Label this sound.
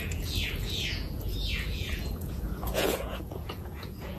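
food mixing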